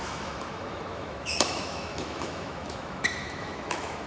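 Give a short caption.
Badminton rackets striking a shuttlecock in a doubles rally: about five sharp hits.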